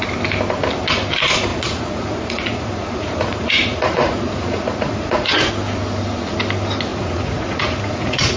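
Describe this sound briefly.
Jubilee clip on a washing machine drain hose being tightened by hand: irregular small clicks and knocks of metal on the plastic hose, a few sharper ones now and then.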